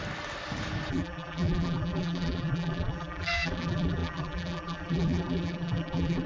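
A freight train of open wagons behind a pair of class 363.5 electric locomotives passing by, with a steady rumble of wheels on the rails. A brief high tone sounds about halfway through.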